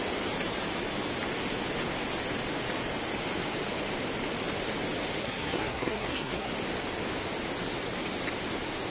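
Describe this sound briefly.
Steady, even rush of running water with no breaks.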